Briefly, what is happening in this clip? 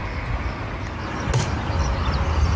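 Outdoor ambience.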